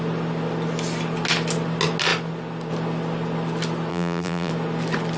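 Scissors set down on a wooden tabletop: a couple of light clicks, then a louder knock about two seconds in, over a steady low hum.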